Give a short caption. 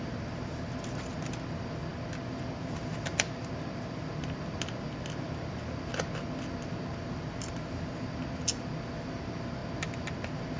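Scattered small clicks and taps as an MSI GE76 Raider laptop's internal parts (screws, small circuit boards, plastic and metal pieces) are handled and set down during disassembly, over a steady low hum.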